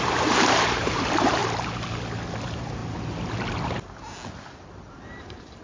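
Small waves gently washing at the shoreline of a very calm sea, with a louder swash about half a second in. The sound cuts off abruptly about three and a half seconds in, leaving only a faint background.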